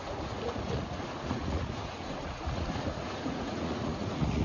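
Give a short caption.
Water and live trout pouring out of a corrugated discharge hose into a pond: a steady rushing splash, the sound of fish being stocked from a transport tank. Wind buffets the microphone in low gusts now and then.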